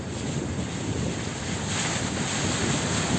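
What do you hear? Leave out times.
Wind rushing over the microphone on the deck of a moving river tram, over the steady rumble of the boat and the water along its hull.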